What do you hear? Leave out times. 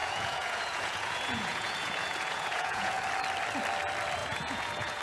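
Large crowd applauding steadily, with scattered voices calling out over the clapping.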